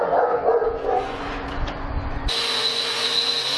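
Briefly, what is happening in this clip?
Angle grinder running against steel, the sound changing abruptly between edited shots.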